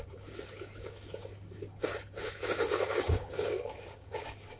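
Thin plastic bag crinkling and rustling as it is untied and handled, loudest in the middle, with one soft thump about three seconds in.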